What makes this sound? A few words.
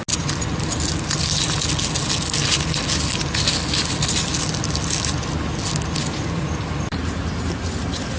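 leaves rustling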